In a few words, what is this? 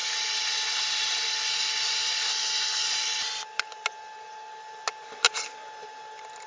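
blowtorch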